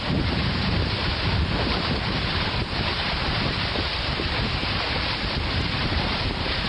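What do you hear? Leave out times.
Wind buffeting the microphone over the steady rush and splash of water on open water under way.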